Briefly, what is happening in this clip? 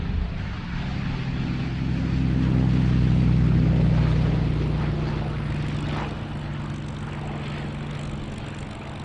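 A Goodyear FG-1D Corsair's Pratt & Whitney R-2800 eighteen-cylinder radial engine runs at full takeoff power as the plane rolls past.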